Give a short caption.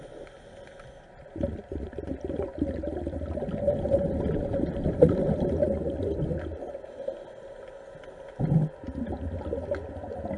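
Underwater sound of a diver's breathing regulator.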